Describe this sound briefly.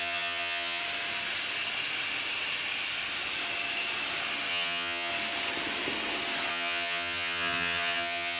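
Corded 600 W 2-in-1 upright stick vacuum cleaner running steadily: a constant motor whine over a rush of air, as it is pushed over a tile floor to suck up dry cat kibble.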